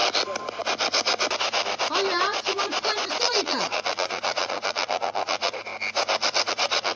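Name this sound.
radio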